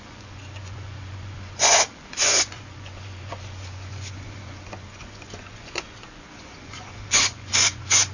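Aerosol can of spray adhesive giving short bursts of spray: two about one and a half seconds in, then three quick ones near the end.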